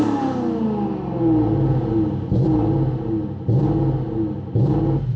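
Toyota 1UZ-FE V8 engine falling from about 4000 rpm back toward idle, then given three short throttle blips about a second apart. The engine has an ECU fault in its throttle position sensor circuit: the idle switch reads on all the time, which makes it die when the throttle is stomped.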